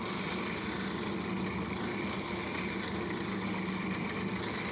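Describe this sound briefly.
Benchtop pillar drill motor running steadily, spinning a small metal pin in its chuck, while a flat hand file rasps against the turning metal to shape it as on a lathe.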